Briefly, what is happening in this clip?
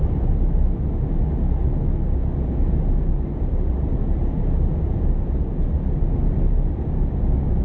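Heavy construction machinery's diesel engines running steadily, a loud low rumble.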